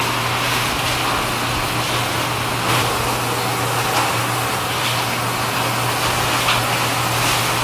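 Hands in rubber gloves mixing a big stainless steel bowl of raw minced beef, chili powder and green vegetables, a wet squishing and rustling, over a steady low machine hum.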